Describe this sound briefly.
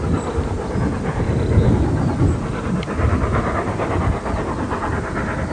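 Steam locomotive working a train out of sight, its exhaust beats chuffing rhythmically with a hiss of steam; the engine is LSWR S15 4-6-0 No. 506, a two-cylinder engine.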